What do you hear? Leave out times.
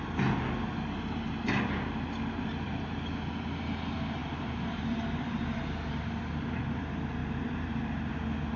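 Diesel engine of heavy earthmoving machinery running steadily.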